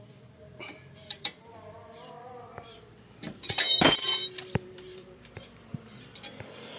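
Metal tools and brake parts being handled at a car's front wheel hub: a few light clinks, then one loud ringing metallic clank about three and a half seconds in.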